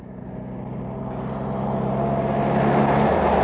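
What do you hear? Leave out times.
Motor vehicle engines running and driving by, including an open-top jeep crossing a field.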